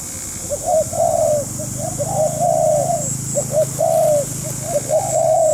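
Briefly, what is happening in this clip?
Spotted dove cooing: its typical phrase of short coos, repeated over and over with only brief gaps.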